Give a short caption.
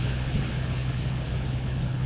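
Small waves washing onto the beach, with wind rumbling on the microphone and a steady low hum.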